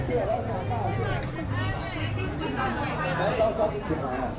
Xinyi St., Wufeng Dist., Taichung City - vendors peddling
traditional market, traffic sound, vendors peddling, Binaural recordings, Sony PCM D100+ Soundman OKM II
Wufeng District, Taichung City, Taiwan